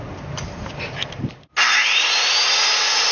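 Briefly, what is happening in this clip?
Handheld circular saw whining up to speed and cutting through a wooden board.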